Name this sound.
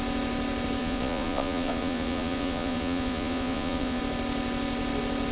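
electrical hum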